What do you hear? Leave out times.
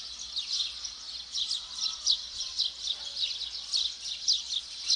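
A dense chorus of many small birds chirping rapidly and without pause, all high-pitched.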